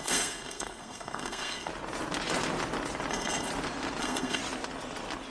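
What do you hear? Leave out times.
A sharp knock.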